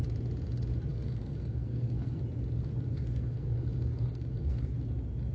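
Cabin noise of a twin turboprop airliner on its takeoff roll: a loud, steady engine drone with runway rumble underneath.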